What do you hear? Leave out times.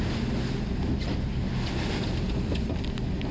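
A fishing boat's engine running under way, with wind buffeting the microphone and water rushing past the hull.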